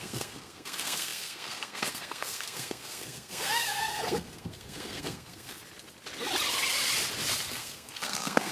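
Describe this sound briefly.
Zippers on a nylon backpack being pulled open in several long swishes, with rustling fabric and scattered clicks and knocks as the pack is handled and opened.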